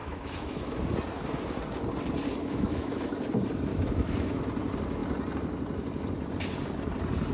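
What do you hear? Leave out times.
A portable concrete mixer's engine running steadily, with scattered knocks and scraping from hand tools on wet concrete.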